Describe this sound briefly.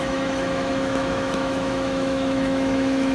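Steady hum of a powered-up Doosan Lynx 220LM CNC turn-mill center idling: a constant low tone over an even hiss.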